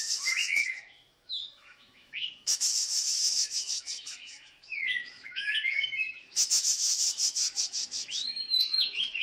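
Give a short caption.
Caged songbirds singing.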